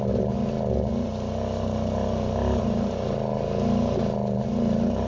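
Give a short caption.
Honda side-by-side UTV engine running under load as it crawls up a steep rocky trail, its pitch wavering up and down with the throttle over a steady low rumble.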